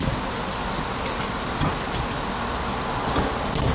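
A few faint clicks and taps from multimeter probe tips being moved between 18650 lithium cells, the loudest near the end, over quiet room tone.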